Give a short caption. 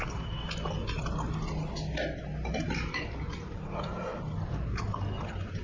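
Close-miked eating sounds: chewing and scattered sharp clicks of a spoon ladling curry onto rice, over a steady low hum.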